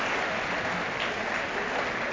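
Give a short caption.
Audience applauding.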